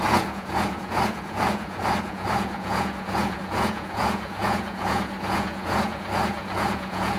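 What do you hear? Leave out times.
GM PD4501 Scenicruiser bus's diesel engine idling.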